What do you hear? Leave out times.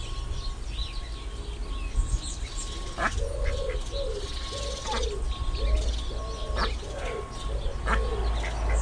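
Ducklings peeping in short high chirps.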